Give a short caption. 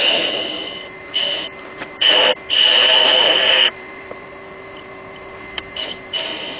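Wood lathe turning tool cutting a small spinning spindle blank in a series of passes to take down its thickness.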